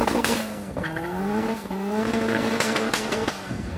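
Turbocharged Nissan CA18DET four-cylinder engine of a Locost kit car pulling under acceleration. The engine note falls back about a second in, as at a lift or gear change, then climbs again and holds steady before dropping near the end.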